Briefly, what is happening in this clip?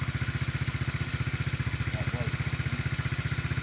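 Tao Tao T-Force 110cc quad's small single-cylinder four-stroke engine idling with an even, rapid beat, running now that the stripped-down ignition wiring gives it spark.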